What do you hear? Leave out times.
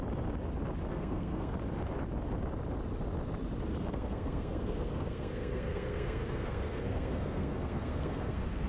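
Steady running noise of a moving vehicle, engine and road rumble, with wind buffeting the microphone.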